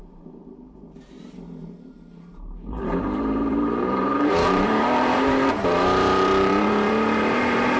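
2022+ Toyota Tundra's twin-turbo V6 through a Corsa 3.0-inch cat-back exhaust with twin 4-inch tips, running quietly for about three seconds, then accelerating hard with the exhaust note climbing in pitch. There is a brief dip about five and a half seconds in, then it pulls steadily again before easing off at the end.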